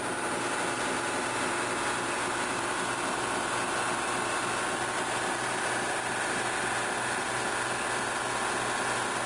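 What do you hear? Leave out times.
A 1950 Fairbanks-Morse marine diesel engine running steadily.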